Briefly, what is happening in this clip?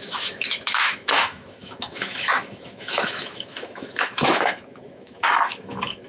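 Plastic wrapping crinkling and rustling in irregular bursts as a keyboard is slid out of its protective sleeve.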